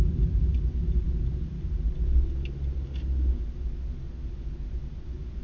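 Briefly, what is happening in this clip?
Low rumble of a car's engine and tyres heard inside the cabin while driving.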